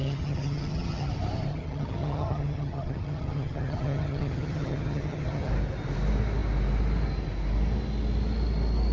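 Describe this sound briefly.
A steady low engine rumble with indistinct voices talking over it.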